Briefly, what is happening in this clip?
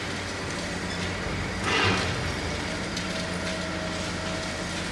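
Diesel engine and hydraulics of a Liebherr 954C high-reach demolition excavator running steadily, with a whine that comes and goes. Over it come short crunches of concrete breaking and rubble falling.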